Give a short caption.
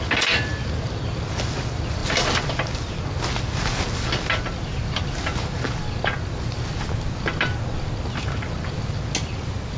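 Scattered knocks and clanks of a metal stepladder being moved, set up and climbed.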